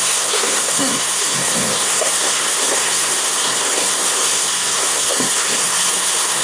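Water running steadily from a sink tap, a constant even hiss with a few faint low knocks near the start.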